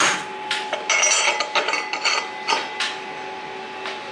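Metal clicks and clinks of a hub motor's steel axle being fitted by hand into the bearings of the cover's hub: a dozen or so sharp knocks, with a quick cluster about a second in.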